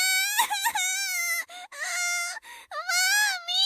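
A young child's voice wailing in four long, high-pitched, wavering cries with short breaks between them.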